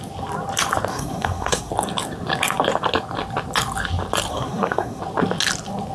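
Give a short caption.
A person chewing and biting soft chestnut bread with the mouth, making a run of sharp, irregular wet mouth clicks and smacks.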